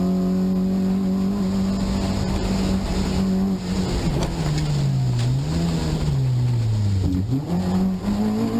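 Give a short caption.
Peugeot 205 GTI rally car's four-cylinder petrol engine heard from inside the cabin at stage pace.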